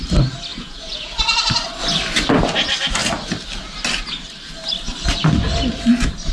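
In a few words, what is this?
goat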